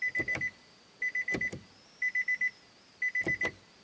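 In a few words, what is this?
car chime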